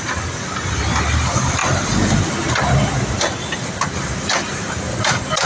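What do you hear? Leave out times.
Irregular sharp knocks and clatters, about a dozen.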